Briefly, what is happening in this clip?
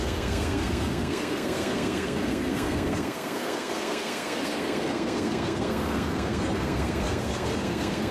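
Freight train with loaded aggregate hopper cars rolling past: a steady noise of steel wheels on rail.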